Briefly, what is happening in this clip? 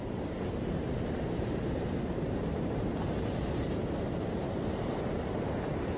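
Ocean surf.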